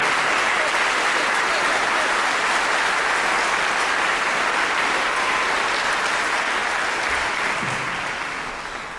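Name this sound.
applause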